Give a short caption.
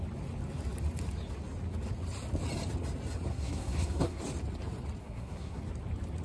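Guinea pigs chewing and nibbling fresh-cut grass, with soft crackling crunches and rustling of the grass and straw.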